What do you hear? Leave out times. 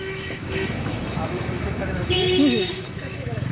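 Vehicle horns honking in street traffic.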